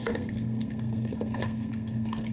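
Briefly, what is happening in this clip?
French bulldog puppy eating dog food from a stainless steel bowl: irregular chewing and lapping with scattered clicks against the metal bowl, over a steady low hum.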